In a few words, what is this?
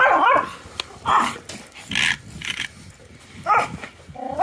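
dog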